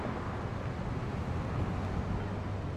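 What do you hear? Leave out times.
Road traffic: cars passing one after another in a steady wash of tyre and engine noise.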